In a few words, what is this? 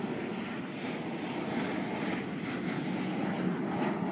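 jet engine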